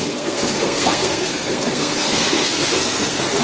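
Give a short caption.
A row of automatic paper plate forming machines running in production, with the plate conveyor: a steady mechanical din with a constant hiss and frequent irregular clicks and knocks.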